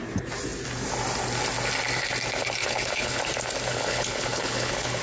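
A flour-dredged crow breast frying in hot grease in a skillet: a sizzling hiss peppered with small crackles and pops. The sizzle builds about half a second in, is loudest in the middle, and eases slightly near the end.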